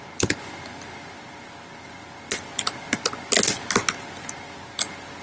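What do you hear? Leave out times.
Computer keyboard being typed on: irregular short runs of key clicks.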